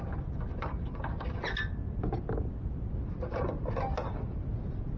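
Scattered light clicks and knocks of hand handling on a scroll saw with its motor off, as the blade is refitted: the metal table insert, the blade clamp and a plywood piece on the metal table. The loudest is a sharp knock about one and a half seconds in, with a few more near the end.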